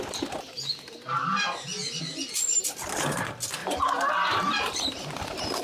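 Pigeons flapping their wings, with a burst of sharp wing claps around the middle and a few low coos in the first couple of seconds.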